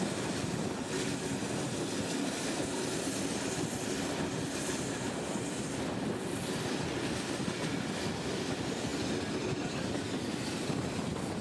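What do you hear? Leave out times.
Steam-hauled passenger train running on the rails: a steady rumble with wheel clatter.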